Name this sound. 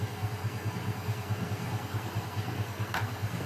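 taps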